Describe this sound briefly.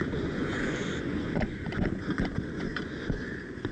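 Inline hockey skates rolling and scraping on a hard court, with scattered sharp clacks of hockey sticks.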